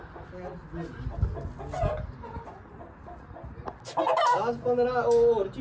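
A rooster crowing once, starting about four seconds in: one loud call of about a second and a half that holds its pitch, then drops at the end. Before it, soft intermittent clucking from hens.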